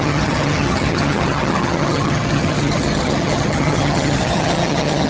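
City street traffic: cars driving past, a steady road noise with a low rumble.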